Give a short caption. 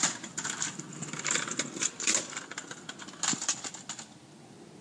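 Fast-motion audio of a kick scooter's small hard wheels rattling over brick paving.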